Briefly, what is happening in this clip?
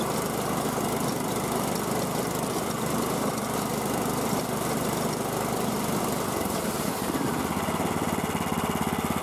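The 14-horsepower gasoline engine of a homemade motorized dog sled running under load as it pulls the sled over snow.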